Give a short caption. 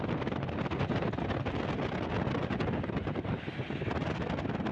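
Wind rushing over the microphone with road noise from a moving car, the phone held at an open side window.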